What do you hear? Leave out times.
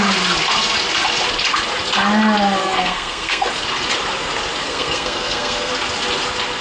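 Bath water splashing and sloshing in a stainless steel kitchen sink as a baby paddles his hands in it: many small, sharp splashes over a steady watery hiss.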